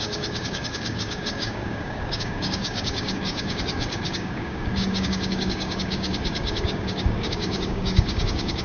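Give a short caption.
Dry, rapidly pulsing animal chirring throughout.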